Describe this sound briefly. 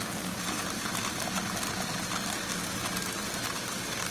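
Steady rush of the blower driving a homemade air column separator, blowing cracked black walnut shell pieces up the clear column.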